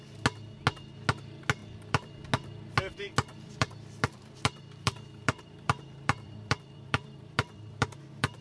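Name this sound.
basketball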